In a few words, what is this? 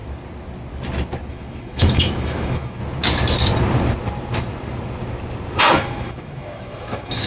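gas torch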